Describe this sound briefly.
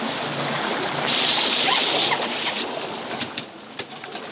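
Water rushing and a boat engine running as an albacore tuna is gaffed at the boat's side.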